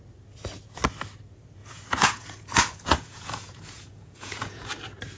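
Plastic clicks and knocks from handling an 11 mm black Blu-ray keep case: a few light taps, then two sharp, louder clicks near the middle and one more just after, followed by softer rustling and ticking near the end.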